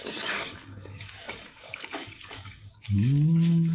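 A person's low, closed-mouth 'mmm' hum that rises briefly and then holds a steady pitch for about a second near the end. A brief noisy sound comes about half a second in.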